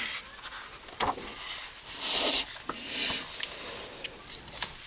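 A page of a large hardcover picture book being turned: a soft paper swish about two and a half seconds in, with light rustling and clicks around it, then a hand smoothing the new page flat.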